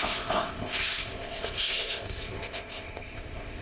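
Soft rustling and brushing handling noise: a few short scrapes over the first two and a half seconds, then fainter.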